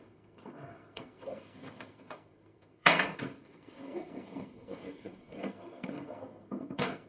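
Metal parts and hardware of an outdoor gas patio heater being handled as a bolt through three metal pieces is tightened down: scattered light clicks and rattling, with a sharp clack about three seconds in and another click near the end.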